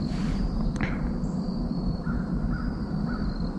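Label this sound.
crow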